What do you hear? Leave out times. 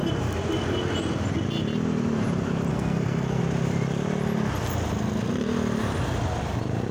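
Motorcycle engine in slow stop-and-go traffic, its pitch rising and falling again and again as it pulls forward and eases off, over the steady noise of surrounding cars and a bus.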